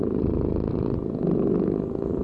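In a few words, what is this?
cat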